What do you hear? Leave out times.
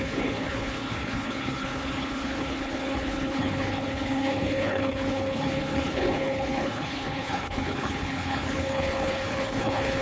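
Hydraulic drive of a Schwing KSP piston pump system running loaded at full pump speed. It makes a steady machine hum.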